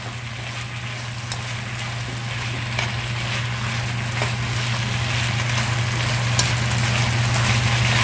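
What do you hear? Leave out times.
Marinated pork neck sizzling as it stir-fries in a pan, with metal tongs clicking against the pan as the pieces are turned.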